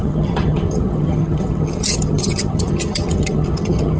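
Metal kitchen tongs clicking as chicken tenders are set onto a casserole, with a quick run of light clicks about two seconds in, over a steady low hum.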